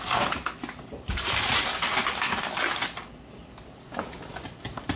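Plastic grocery packaging crinkling and rustling as items are handled and pulled from a shopping bag, busy for the first three seconds and then fainter with scattered crackles.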